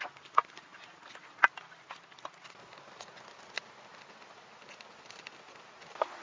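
Hands massaging marinade into raw chicken legs in a pan, making irregular sticky smacks and clicks. They are loudest and most frequent in the first two seconds, then thin out to occasional ticks.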